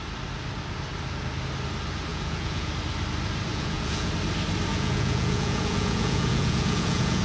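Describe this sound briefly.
Diesel freight locomotives, led by a Norfolk Southern unit, approaching with a low engine drone that grows steadily louder as the train nears.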